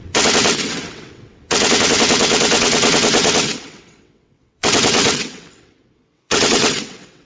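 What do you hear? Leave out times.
Browning belt-fed machine gun firing in bursts of rapid automatic fire.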